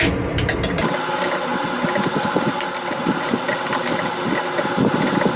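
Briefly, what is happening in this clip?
Socket wrench turning a nut down a threaded steel through-rod on a cast-iron water-pump motor housing.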